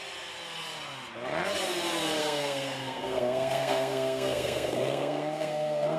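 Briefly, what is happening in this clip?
Lancia 037 rally car's supercharged four-cylinder engine pulling hard up through the gears, its pitch falling at each shift and climbing again.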